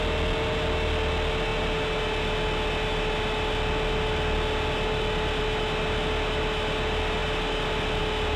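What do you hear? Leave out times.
450-size RC helicopter's motor and rotor running, heard very loud from a camera mounted on the helicopter itself: a steady whine of several held tones over a dense rushing noise.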